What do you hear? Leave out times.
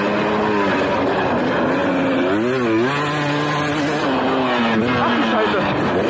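KTM 250 SX two-stroke motocross bike being ridden hard.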